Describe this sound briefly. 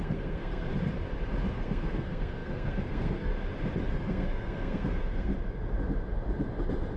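Suburban electric multiple-unit train running at speed, heard from inside the carriage.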